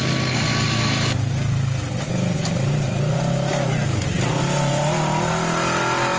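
Side-by-side UTV engine revving up and easing off again and again as it is driven over rocks and dirt, its pitch rising and dipping every second or two. An abrupt cut about a second in switches to a different run of the engine.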